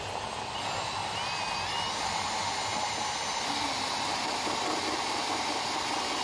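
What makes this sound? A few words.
drill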